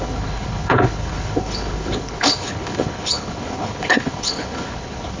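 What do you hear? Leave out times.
Cookware and utensils clinking and knocking during food preparation, in scattered single strikes.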